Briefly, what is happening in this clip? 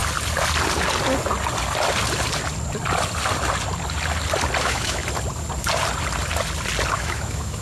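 Footsteps wading through shallow marsh water and tall grass: dense crackling rustle of reeds and stems brushing against legs, mixed with sloshing underfoot, over a steady low rumble.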